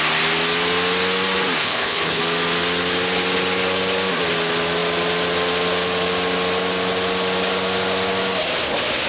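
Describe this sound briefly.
Aprilia SXV 550 supermoto's V-twin with full titanium Akrapovič exhaust accelerating hard, pitch climbing and dropping sharply at three quick quickshifter upshifts.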